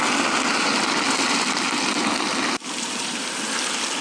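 Chopped onions, then duck meat, sizzling in hot oil in a large iron wok: a steady hiss with fine crackles. It breaks off abruptly a little before three seconds in and comes back slightly quieter.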